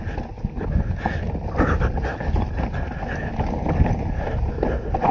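2018 Canyon Torque CF9 Pro mountain bike descending a rough dirt trail: steady tyre noise over dirt and rock, with frequent knocks and rattles as the bike hits bumps.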